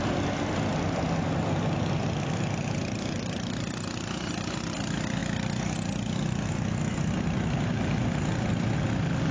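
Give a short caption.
Scania truck's diesel engine running steadily under load on a steep climb, with a steady whine over the engine noise.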